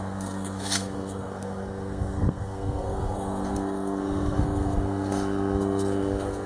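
Homemade ultralight aircraft's engine running in flight, a steady even drone. A couple of short sharp knocks sound about one and two and a half seconds in.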